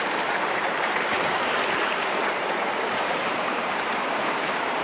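Running water of a rocky mountain stream, a steady, even rush with no break.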